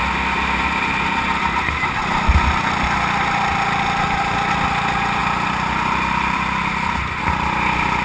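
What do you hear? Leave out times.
Go-kart engine running on a lap, its pitch rising and falling with the throttle. A few short thumps.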